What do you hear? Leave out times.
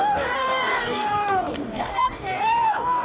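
Spectators and players shouting over one another during a soccer match, the words unclear.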